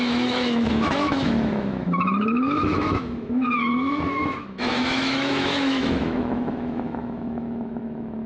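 Turbocharged, E30-engine-swapped 1972 BMW 2002 accelerating hard. The engine note rises and falls with brief breaks, and the rear tyres squeal twice as they spin. The steady engine note then fades as the car pulls away.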